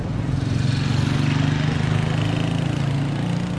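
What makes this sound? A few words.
motorcycle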